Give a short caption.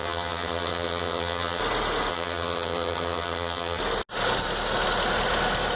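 Ford Zetec-E 1.8-litre 16-valve DOHC inline four-cylinder engine idling steadily, heard close up in the engine bay.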